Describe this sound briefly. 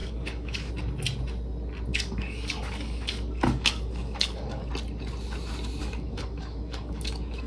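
Close-up chewing and mouth sounds of a person eating a mouthful of soup and rice, with many small irregular clicks and smacks.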